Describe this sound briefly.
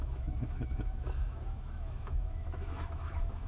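Low steady rumble of a vehicle engine idling, heard from inside the cab, with scattered small knocks and clicks.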